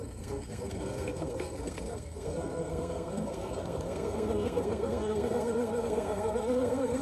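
A 1/10-scale RC rock crawler's 13-turn brushed motor and transmission whining under low-speed throttle as it crawls up a steep rock face. The pitch wavers with the throttle, and the whine gets louder about halfway through.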